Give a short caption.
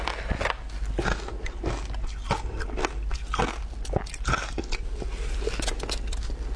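Shaved ice being crunched and chewed close to a clip-on microphone, a dense run of sharp crunches. A metal spoon also digs into the ice in a plastic container.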